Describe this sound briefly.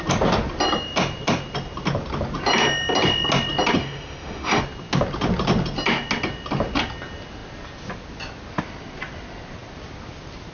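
Metal tools clinking and scraping on a snowmobile disc-brake caliper as its pistons are spread back for new pads. There are many sharp clinks, some ringing briefly.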